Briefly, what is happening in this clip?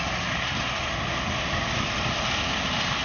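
McCormick MC 130 tractor engine running under load while driving a Lely Splendimo 320 M disc mower through standing grass: a steady, loud machine drone mixed with the whir of the spinning mower discs.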